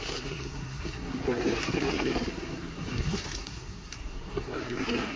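Paddle strokes in river water beside an inflatable canoe, a stroke every few seconds, with small splashes and water trickling and lapping at the hull.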